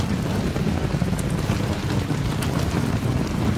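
Steady rain with a low rumble of thunder underneath and a few sharper drop ticks.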